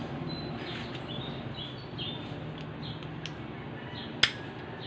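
Steady low background hum with scattered faint high chirps, and one sharp click about four seconds in as a pair of pliers is handled.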